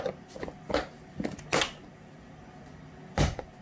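Plastic snap-lock food-storage containers being handled and set down on a countertop and on one another: four sharp plastic clacks, the loudest a little under two seconds in.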